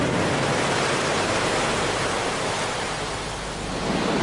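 Sea surf washing on a beach: an even rushing noise that is louder for the first second or two, then dies down.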